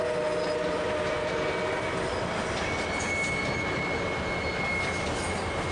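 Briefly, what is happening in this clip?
Diesel-hauled MARC commuter train running by, with engine and rail noise. Its multi-chime horn sounds a short blast early on.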